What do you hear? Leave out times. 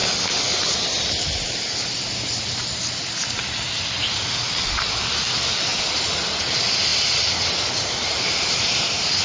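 Pop-up lawn sprinkler spray heads hissing steadily as they spray water over the grass, a zone of an automatic irrigation system running.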